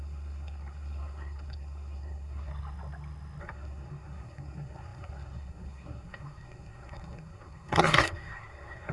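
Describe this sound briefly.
Kayak being paddled on calm water.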